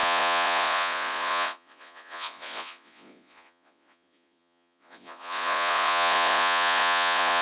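Electric sewing machine stitching through foundation paper and fabric at a short stitch length. It stops about 1.5 seconds in, a few light clicks follow while the work is turned at needle-down, and it starts stitching again about 2 seconds before the end.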